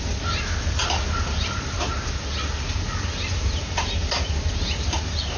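Scraping and tapping at a can of tomato paste to work the stubborn paste out into the pot: a handful of sharp taps, the loudest about four seconds in.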